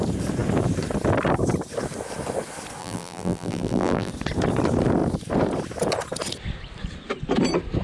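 A string of hooked-together Beuta landscape edging sections dragged across grass, scraping and rustling in uneven surges.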